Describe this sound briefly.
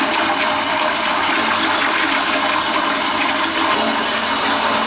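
Commercial flushometer toilet flushing: a loud, steady rush of water swirling through the bowl.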